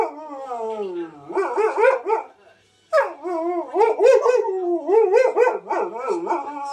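Malamute-husky cross dog howling and 'talking': a loud, wavering woo-woo whose pitch bobs up and down several times a second. It breaks off briefly about two and a half seconds in, then carries on.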